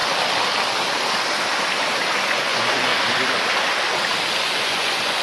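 Creek water cascading over rocks: a steady, even rush of flowing water.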